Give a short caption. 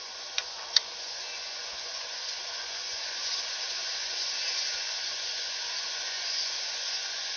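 Rear drum brake shoes and their springs being handled by hand.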